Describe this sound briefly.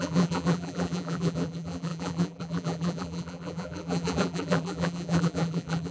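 Hand rasp filing the corners off a roughly cut briar wood pipe block clamped in a vise: a continuous run of rough rasping strokes on the wood.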